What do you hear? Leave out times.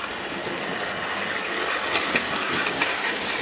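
Bachmann OO gauge model of an LMS Fairburn 2-6-4 tank locomotive pulling away on a low power setting.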